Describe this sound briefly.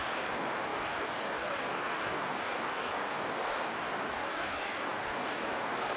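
Mountain creek running steadily, an even rush of flowing water.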